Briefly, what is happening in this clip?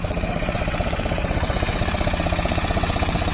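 Fishing boat's diesel outboard engine running at idle with a fast, even knocking beat, over the wash of breaking surf.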